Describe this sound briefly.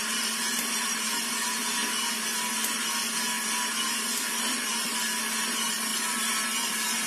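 Kaldi Wide drum coffee roaster running with a steady motor hum as its drum turns. A few faint, sharp pops come through it now and then: the beans reaching first crack, the stage at which the coffee becomes drinkable as a light roast.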